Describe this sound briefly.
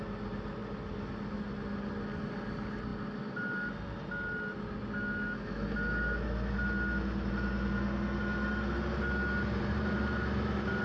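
A Komatsu SAA6D125E-5 six-cylinder diesel in a Komatsu HM300-2 haul truck running, its note rising and falling.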